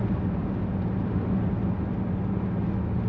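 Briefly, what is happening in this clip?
2018 Coachmen Leprechaun Class C motorhome cruising at highway speed, heard from inside the cab: a steady low engine drone with tyre and road noise.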